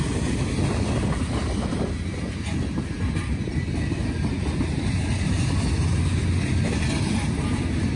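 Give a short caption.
Freight train's open-top cars rolling past close by: a steady rumble of steel wheels on the rails.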